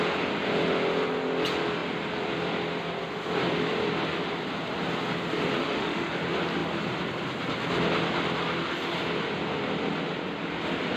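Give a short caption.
Hydraulic log-peeling (debarking) machine running steadily, its motor and hydraulics working as the bark is stripped off logs. It makes a continuous mechanical din.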